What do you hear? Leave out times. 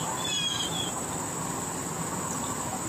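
A steady, high insect drone, like crickets calling, with short bird chips scattered irregularly throughout.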